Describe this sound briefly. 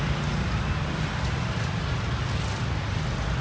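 Steady low rumble of distant vehicle traffic, with no distinct events.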